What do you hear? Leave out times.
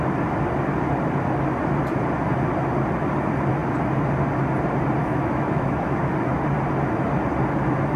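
Steady cabin noise of an airliner in flight: an even rush of engine and airflow noise with a low hum underneath, unchanging throughout.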